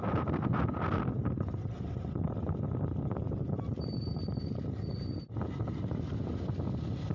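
Steady engine and road noise from a moving motorcycle, heard from the rider's seat. Two short high-pitched squeals come a little past the middle, and the sound drops out for an instant soon after.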